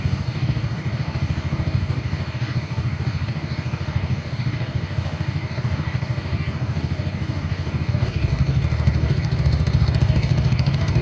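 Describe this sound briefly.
Yamaha automatic scooter's single-cylinder engine idling steadily just after being kick-started, having sat unused for a long time.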